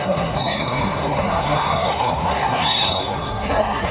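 Indoor volleyball play: the ball is served and struck in a rally, with sharp ball hits over a steady din of players' and spectators' voices, and some high held tones above it.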